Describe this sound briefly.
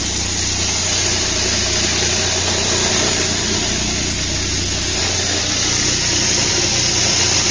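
Aura Indigo 12D2 12-inch subwoofer, driven by an Aura Fireball D1 600 monoblock at full gain, playing a 30 Hz test tone.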